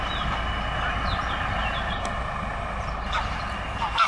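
Small birds chirping over a steady low outdoor rumble, with one short, loud, sharp call near the end.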